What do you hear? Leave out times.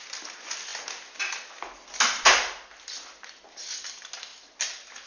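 Irregular scuffling and knocking on a hard floor as a kitten chases and bats a small ball.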